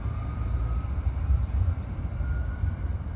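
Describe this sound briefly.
Adelaide Metro 4000-series electric train pulling out and accelerating away, a whine rising in pitch over a steady rumble of wheels on rail.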